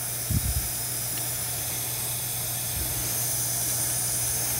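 A small dental torch flame hissing steadily while gray stick compound is warmed to its softening temperature for border molding, with a couple of soft low knocks about half a second in.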